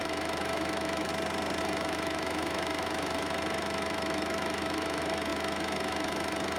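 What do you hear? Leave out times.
Cine film projector running steadily: a constant mechanical whirr with a held steady tone, unchanging throughout.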